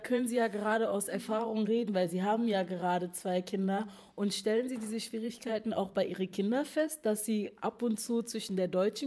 Office of AfricanTide Union, Dortmund - zwischen den Kulturen...
... Raisa interviews Marie… they get talking about the education of children. How to turn the difficulty of life between two cultures in to an advantage…?!
Dortmund, Germany, February 2018